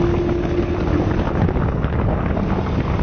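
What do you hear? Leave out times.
Motorcycle engine running steadily while riding along a road, its note wavering slightly with the throttle, with wind rumbling on the microphone that comes and goes.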